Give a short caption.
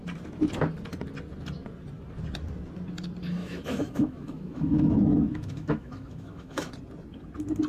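Close-miked eating: chewing, with scattered sharp clicks of fork and mussel shells against the platter.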